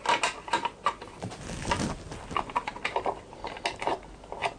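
Light, irregular clicks and taps of a hand screwdriver and screw knocking against a plastic chair side cover as it is held in place and lined up, with a short scraping rub about two seconds in.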